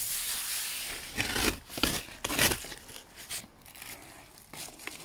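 Cardboard box flaps being pulled open and handled, with rustling and scraping: a continuous rustle at first, then a quick run of separate scraping strokes, dying down to quieter handling after about three seconds.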